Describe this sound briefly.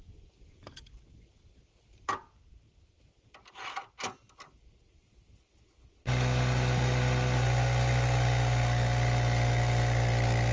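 A few short knocks.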